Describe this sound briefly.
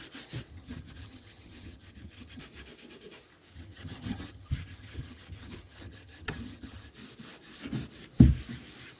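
A cloth rag rubbing a finish onto wooden clock-face panels: a faint, continuous scrubbing. It is broken by scattered light knocks as the loose panels are pressed and shifted.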